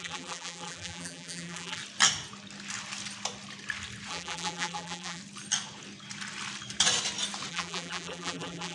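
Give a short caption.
Soaked split urad dal being rubbed and swished by hand in a steel bowl of water, with splashing and light clinks against the bowl.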